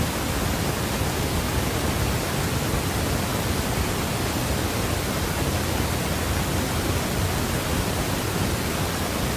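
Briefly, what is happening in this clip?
Steady, unchanging hiss of static noise, even from low to high pitch, with no other sound in it.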